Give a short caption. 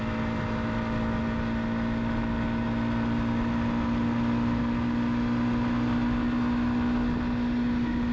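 Car engine and tyre noise while driving.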